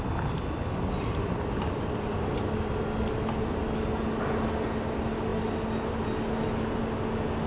大同路海濱公園, Taitung City, Taitung County - Square in the park
Square in the park, Fighter flying past, Traffic sound, Birdsong, Tourist
Zoom H2n MS +XY